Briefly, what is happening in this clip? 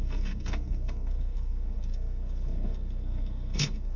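Car cabin while driving slowly in rain: a steady low engine and road rumble.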